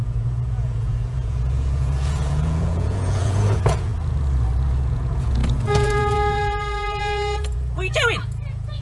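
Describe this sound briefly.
Steady road and engine rumble heard from inside a moving car.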